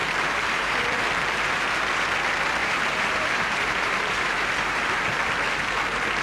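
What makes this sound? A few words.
applause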